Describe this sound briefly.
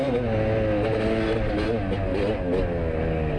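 Dirt bike engine being ridden along a trail, heard up close.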